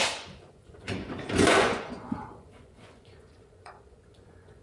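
Stamped-steel valve cover being worked onto a VW Beetle engine's cylinder head over its gasket: a short metal scrape with a sharp click, then a longer scrape about one and a half seconds in. A few faint ticks follow as the wire bail is levered.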